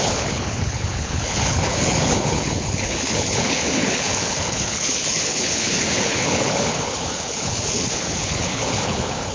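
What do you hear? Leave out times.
Small Black Sea waves breaking and washing up over a shell-grit beach, the surf swelling and easing as each wave comes in. Wind buffets the microphone throughout.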